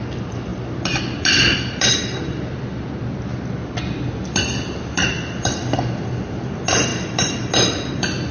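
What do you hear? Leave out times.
Metal spoon clinking against a glass bowl while eating, about a dozen sharp, ringing clinks at uneven intervals.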